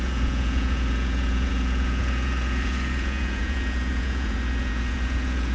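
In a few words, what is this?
tractor engine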